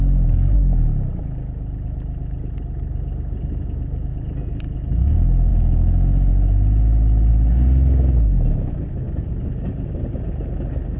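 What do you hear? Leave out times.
John Deere Gator 855D's three-cylinder diesel engine working hard through soft, slippery mud, its note rising and falling as the throttle is opened and eased.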